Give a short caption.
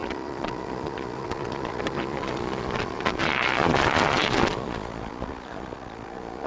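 Go-kart engine running under way, picked up by an onboard camera.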